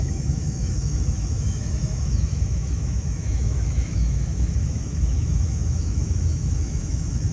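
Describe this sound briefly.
Steady high-pitched chirring of insects outdoors over a low rumble.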